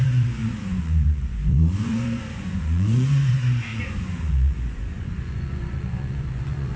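Proton Persona's four-cylinder petrol engine heard through a straight-pipe exhaust that replaces the muffler. The revs fall away, rise once and drop back, then settle into a steady idle for the last couple of seconds.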